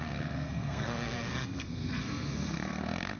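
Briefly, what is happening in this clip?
Motocross bike engine revving hard and easing off again and again, its pitch climbing and falling as the rider works the throttle over the jumps.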